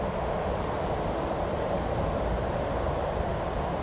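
Steady rush of a river running high and fast, mixed with wind buffeting the microphone.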